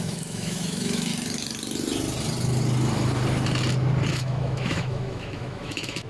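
Cordless impact driver running as it drives a screw into an aluminium heat sink, a steady motor hum, with a few sharp clicks and rattles about three and a half to four and a half seconds in.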